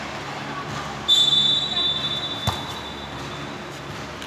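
Referee's whistle: one long blast, starting about a second in and fading away over roughly three seconds. Partway through it comes a single sharp hit of a volleyball.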